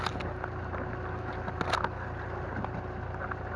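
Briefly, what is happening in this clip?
A 1969 David Brown 780's 2.7-litre three-cylinder diesel engine running steadily under load while pulling a two-furrow plough.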